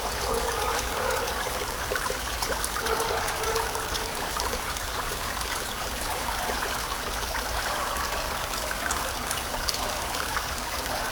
a brook on one side, a woodpecker on the other. some forest ambience.